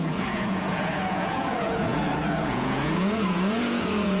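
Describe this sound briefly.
Twin-turbo V10 engine of a Dodge Viper drift car revving up and down hard through a drift run, with tyres skidding.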